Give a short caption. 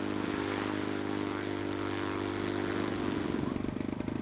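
Model warbird's radial engine running loud and steady.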